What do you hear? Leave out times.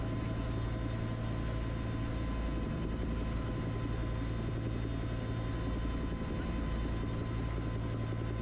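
Bell UH-1 Huey helicopter in cruising flight, heard from inside the cockpit: a steady drone of the main rotor and Lycoming T53 turboshaft engine, with a constant high turbine whine over a low rumble.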